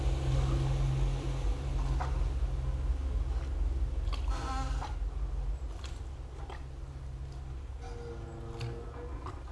berlin: eichenstraße - the city, the country & me: squeaking boat
squeaking ship, waves lapping against the quay wall, passing motorboats
the city, the country & me: october 5, 2014